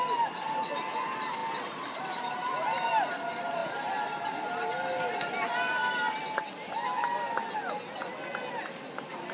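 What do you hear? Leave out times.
Roadside spectators cheering and calling out over and over to passing marathon runners, several voices overlapping, over the patter of many runners' footsteps on the pavement.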